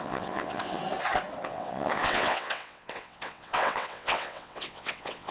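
Skateboard wheels rolling on concrete pavement, broken by about seven sharp clacks of the board hitting the ground, roughly a second apart.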